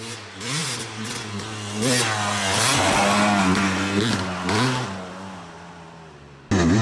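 Yamaha YZ250X single-cylinder two-stroke dirt bike engine revving up and down as the bike comes down the trail, hits the jump and passes close by about two and a half seconds in, then fading away. Near the end a sudden louder, different sound cuts in.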